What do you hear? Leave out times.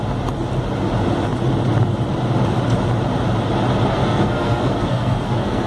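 Steady engine and tyre noise of a car driving at moderate speed, heard from inside its cabin.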